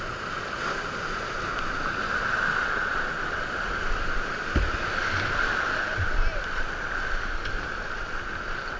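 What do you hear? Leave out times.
Whitewater rapids rushing steadily around a kayak, with a few dull low knocks of water and paddle against the boat and camera.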